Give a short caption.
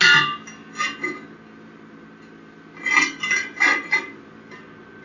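Steel plates and parts clank and clink as they are handled and fitted together.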